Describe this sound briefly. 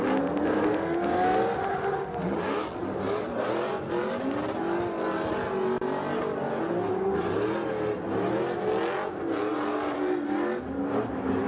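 Pro 2 off-road race trucks' V8 engines revving hard while drifting, the pitch climbing and dropping over and over, with tyre squeal.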